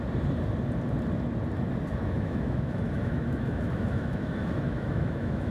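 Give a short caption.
Cabin running noise of a 700 series Shinkansen travelling at speed: a steady low rumble of wheels on rail and rushing air, with a faint high whine over it.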